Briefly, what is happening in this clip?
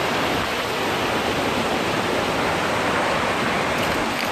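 Steady rushing of a creek's flowing water.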